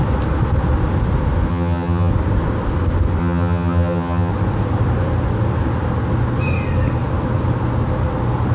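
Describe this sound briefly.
Steady outdoor backyard ambience: a continuous low hum and insect buzz.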